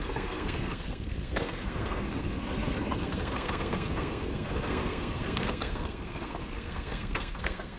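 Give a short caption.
Mountain bike ridden fast along a dirt singletrack: wind rushing over the microphone and tyres running on dirt, with the bike knocking and rattling over bumps.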